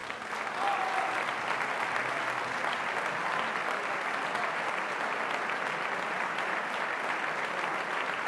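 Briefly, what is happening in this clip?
Audience applauding, a dense, steady clapping.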